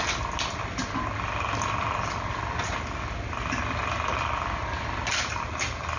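Petzone Flyby Spinner cat toy's small battery motor running with a faint, steady whine that grows stronger about halfway through. A few light clicks and taps sound over it, the sharpest a little over four and a half seconds in.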